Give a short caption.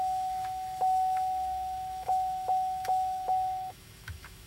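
Dashboard warning chime of a 2011 Chevy Equinox sounding as the ignition is switched on.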